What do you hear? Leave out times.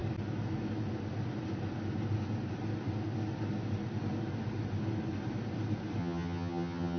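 Light tapping in quick clusters as a ball of wet flour dough is dabbed against a hot nonstick frying pan to build up a lumpia wrapper, over a steady low mechanical hum.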